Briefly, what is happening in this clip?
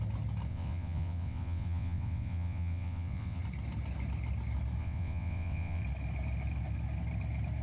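Big-block Chevrolet V8 idling steadily and loudly.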